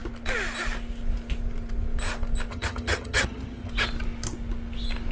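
Cordless drill-driver running at a steady pitch while driving a screw that fastens a copper cable lug to a terminal, with scattered clicks and scrapes of metal parts being handled.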